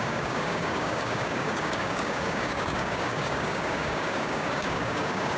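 Steady, even rushing background noise with a few faint ticks over it.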